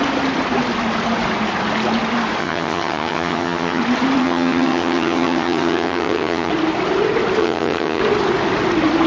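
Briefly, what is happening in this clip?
Steady rushing sound like running water, with a low hum that slowly rises and falls in pitch.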